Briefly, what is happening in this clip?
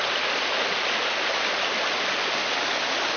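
River water running in a steady, even rush with no breaks.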